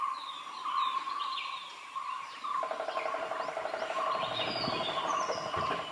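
Forest ambience: many birds chirping in short, falling notes over a steady high drone. About halfway through, a fast buzzing rattle joins lower down.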